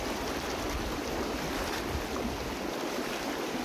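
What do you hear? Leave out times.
Shallow river rushing steadily over rocks and riffles, with a few brief sharp splashes and occasional low wind rumble on the microphone.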